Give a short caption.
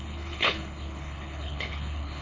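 Pole-mounted harvesting chisel striking into the frond bases of an oil palm.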